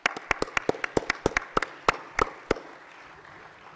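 Audience applause at the end of a talk, with one person's fast, sharp claps close to the microphone standing out over the crowd's clapping. The close claps stop a little under three seconds in, and the applause dies away near the end.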